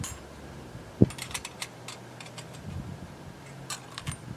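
Scattered light clicks and crackles from a small twig fire in a little metal wood-burning stove as sticks are tended, with one dull knock about a second in.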